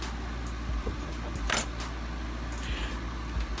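Steady low hum with one sharp click a little under two seconds in, and a few faint ticks around it.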